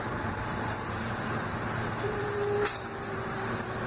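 R160 subway train running through a tunnel, heard from inside the car: a steady rumble of wheels and motors with a low hum. A short tone sounds in the middle, and a single sharp click comes just under three seconds in.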